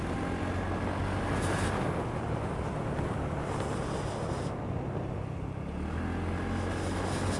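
Scooter engine running steadily at low road speed, a low drone with road and air noise over it; it eases off for a moment about four and a half seconds in, then picks up again.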